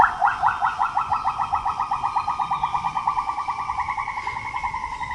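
Bornean gibbon calling: a run of rising whoop notes that speed up into a fast, bubbling trill, slowly sliding lower in pitch and fading near the end.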